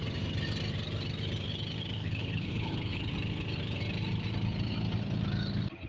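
Fishing boat's engine running steadily under way, then throttled back about five and a half seconds in, dropping to a much quieter idle.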